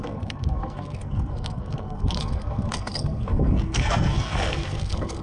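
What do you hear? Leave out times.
Unhooking a fish by hand on a small boat: light clicks and rattles of metal pliers and a lure's treble hooks over a steady low rumble of wind and water against the hull.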